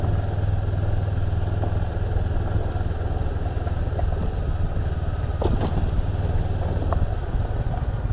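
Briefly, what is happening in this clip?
Honda CB500X's parallel-twin engine running steadily under way, a constant low hum, with road noise from riding on a dirt road.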